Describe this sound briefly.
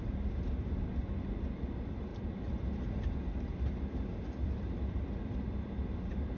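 Car driving slowly along a dirt road, heard from inside the cabin: a steady low rumble of engine and tyres on gravel, with a few faint ticks.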